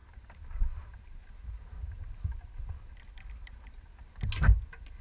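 Wind buffeting the camera microphone in an uneven low rumble, with a few faint handling clicks and one louder knock about four and a half seconds in.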